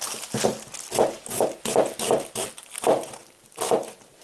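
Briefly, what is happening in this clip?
A chef's knife slicing an onion and knocking on a wooden cutting board.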